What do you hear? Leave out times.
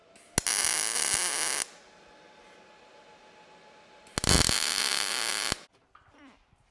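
MIG welder tacking steel square-tube legs onto a steel cargo basket.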